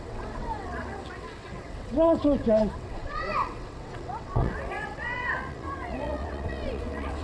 Кызылский, Республика Тыва, Россия - Eerbek township.
Children playing, old man greeting, cars, door scratch. Very windy.
Tech.: Marantz PMD-661 (int mics) wrapped on fleece.